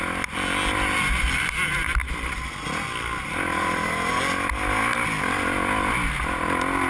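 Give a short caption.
Motocross bike engine revving up and down again and again as it accelerates and shifts on a dirt track, heard from a helmet-mounted camera.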